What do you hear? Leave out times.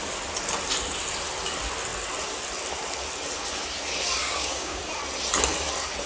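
Steady fizzing and bubbling of hot sugar syrup around freshly fried fritters in a steel pot, with a few light metal clicks.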